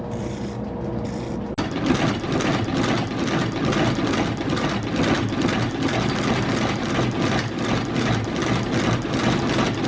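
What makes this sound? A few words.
stitching machine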